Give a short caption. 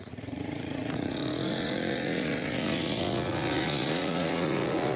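Lifan 6.5 hp single-cylinder four-stroke engine of a homemade tractor revving briefly.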